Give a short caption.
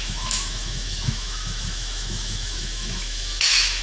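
Wooden xiangqi pieces clacking sharply against the cardboard board and against each other as they are moved and captured.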